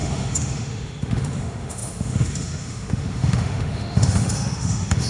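A basketball dribbled on an indoor court floor, with repeated thuds, mixed with the squeaks of players' sneakers on the floor.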